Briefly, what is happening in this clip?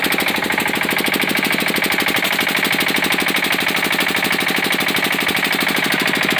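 New Swaraj 14 bhp water-cooled diesel engine running a 10 kVA generator set, going steadily with a rapid, even firing beat.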